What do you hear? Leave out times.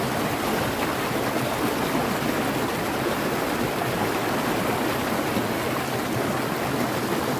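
Shallow rocky stream rushing steadily over stones.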